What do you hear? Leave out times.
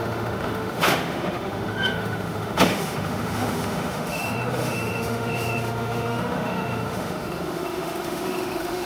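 Linde sit-down forklift's engine revving up and falling back several times as it manoeuvres.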